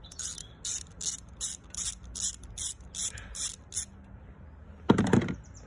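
Ratchet wrench with a 10mm socket clicking steadily, about two and a half clicks a second, as it undoes an ignition coil pack bolt. A louder, brief rattle follows about five seconds in.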